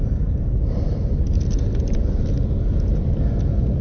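Wind buffeting the microphone in a steady low rumble, with a short run of light metallic jingling and clicks about one and a half to two and a half seconds in.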